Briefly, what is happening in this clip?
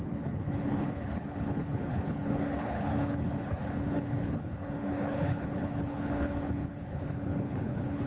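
TGV Atlantique high-speed trainset rolling past along a station platform.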